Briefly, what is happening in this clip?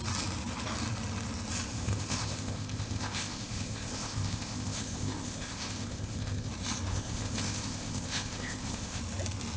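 Bone-in beef short ribs (kalbi) sizzling on a wire grill over charcoal, with frequent small crackles and pops over a steady low hum.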